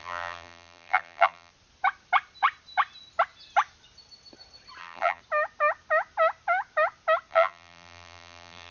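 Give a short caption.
Wild turkeys calling.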